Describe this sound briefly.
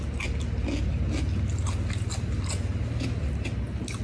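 Close-up crunchy chewing and biting of a mouthful of rice with raw ulam vegetables such as cucumber.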